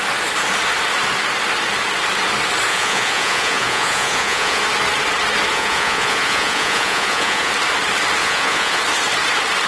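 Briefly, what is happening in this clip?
Heavy rain and wet-road tyre noise heard from inside a moving car's cabin, a steady hiss that grows gradually louder.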